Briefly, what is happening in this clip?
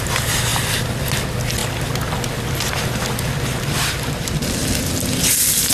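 Ptarmigan meat frying in a pan over an open wood fire.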